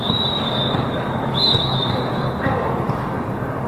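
Volleyball referee's whistle blown twice, two steady high-pitched blasts of about a second each, over the echoing hum of a gym.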